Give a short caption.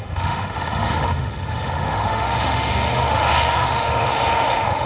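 Demolition-derby pickup trucks' engines running hard, revving up and down repeatedly as the trucks push against each other with wheels spinning.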